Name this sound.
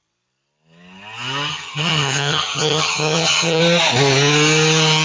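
motorcycle engine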